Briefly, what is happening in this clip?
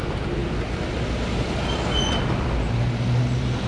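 149cc Kavan S scooter engine running at low speed through traffic, with road noise and nearby cars.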